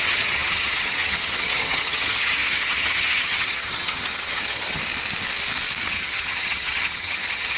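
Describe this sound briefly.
Thick bacon frying in a pan over a campfire.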